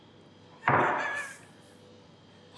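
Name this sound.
human voice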